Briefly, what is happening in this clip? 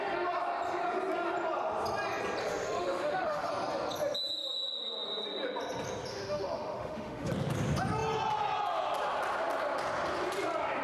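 Futsal being played in a large reverberant sports hall: players' voices calling, with the ball knocking and bouncing on the hard floor.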